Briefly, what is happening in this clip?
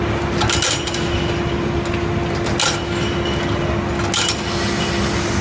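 Excavator-mounted hydraulic breaker hammering rapidly on concrete during demolition.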